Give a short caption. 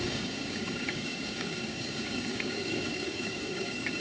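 Model live-steam boilers and engines in steam, giving a steady hissing, rushing noise.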